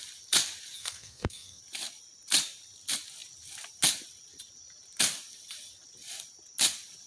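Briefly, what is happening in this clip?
Machete chopping through weeds and brush to clear overgrown ground.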